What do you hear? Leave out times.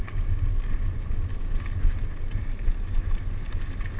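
Mountain bike riding a dirt trail, heard from a camera on the bike or rider: a steady low rumble of wind and tyre noise on the microphone, with scattered rattles and knocks over the bumps.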